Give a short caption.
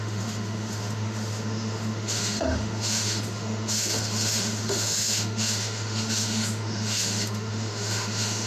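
Hands rubbing a crumbly flour-and-ghee mixture in a stainless steel bowl.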